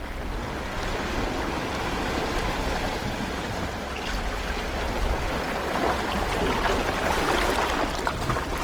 tuman, Keelung - Waves
waves, Sony PCM D50